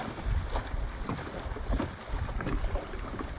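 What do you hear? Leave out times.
Wind buffeting the microphone over water lapping against a small boat, with scattered light knocks.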